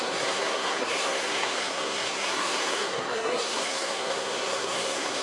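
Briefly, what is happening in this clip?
Westinghouse R68 subway car running, heard from inside the car: a steady rumble and hiss of wheels on rail, with faint wheel squeal tones.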